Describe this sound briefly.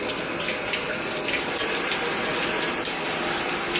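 Water spraying hard from a RAINVISTA six-function handheld shower head onto glass and tile: a steady hiss that brightens and dulls several times as the spray setting is switched between a narrow jet and a wide mist.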